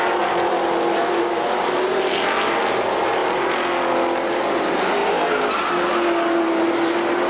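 A pack of stock race cars running at speed around an oval track, their engines a loud, steady, overlapping drone with no let-up.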